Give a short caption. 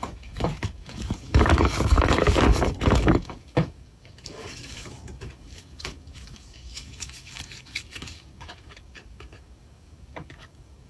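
Handling noises at a table.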